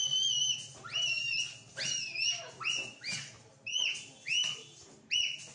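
A series of high-pitched whining calls. Each slides quickly up and then holds its note, about one a second, with one longer call near the start.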